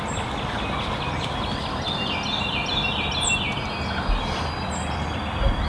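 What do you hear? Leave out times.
Wild turkey toms gobbling.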